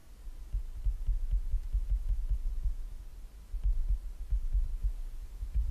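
Irregular low thuds and rumble from handwriting with a stylus on a tablet, the pen strokes carried through the desk into the microphone, with a few faint ticks of the pen tip.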